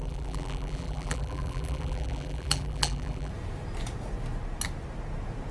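Metal spoon stirring fish fillets into amok curry paste in a ceramic bowl: a few scattered light clicks as the spoon knocks the bowl, over a low steady hum.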